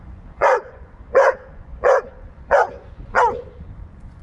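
A dog barking five times in a steady run, about one and a half barks a second, during play.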